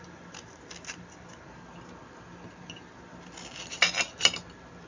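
Knife cutting a green bell pepper on a plate: a few faint crisp cuts, then a cluster of sharp clicks about four seconds in as the blade strikes the plate.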